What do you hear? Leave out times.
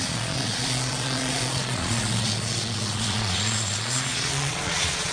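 Pulling tractor's engine running hard under load as it drags the weight-transfer sled down the track.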